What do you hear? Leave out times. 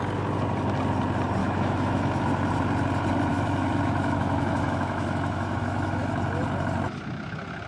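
McCormick-Deering WD-6 tractor's diesel engine running steadily, pulling a two-furrow plough. The engine's tone shifts abruptly several times.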